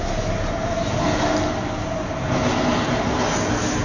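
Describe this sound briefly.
Steady low rumble and hiss inside an Emirates cable car gondola as it rides along its haul rope.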